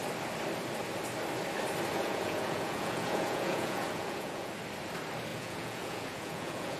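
Heavy rain falling on a window: a steady hiss of rain with faint ticks of single drops.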